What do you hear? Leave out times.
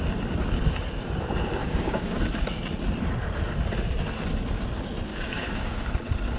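Wind buffeting the microphone of a mountain bike rider on a dirt trail, with a steady low rumble and a few light clicks and rattles from the bike rolling over the ground.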